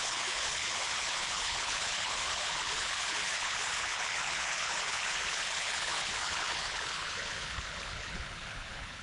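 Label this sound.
fountain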